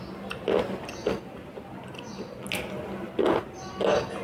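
Slate pencil chips crunched between the teeth while chewing. There are about six sharp, brittle crunches at irregular intervals.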